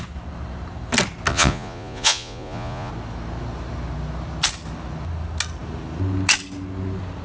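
Sharp metallic clicks and clacks of German firearm actions worked by hand: an 1888-dated bolt-action rifle's bolt and a Luger pistol's toggle action. About ten snaps come unevenly spaced, a few with a short metallic ring.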